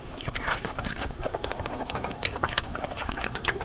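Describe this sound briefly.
Close-miked chewing and mouth smacking while eating soft bread bun, with many small, quick wet mouth clicks throughout.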